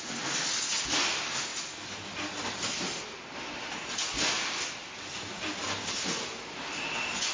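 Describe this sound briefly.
Automatic rebar mesh welding machine running: the line of resistance welding heads hissing and crackling as they weld the cross bars, over a steady low hum.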